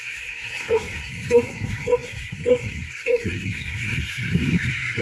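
A flock of 20-day-old broiler chicks cheeping, with one short call repeating regularly, a little under twice a second.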